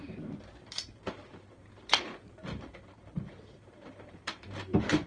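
Handling noise of a phone camera with its lens covered: a few scattered knocks and rubs, the loudest about two seconds in and near the end.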